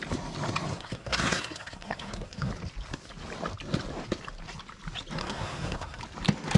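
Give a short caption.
Mangalitsa pigs eating a pile of cabbage and other old produce: irregular wet crunching and chewing.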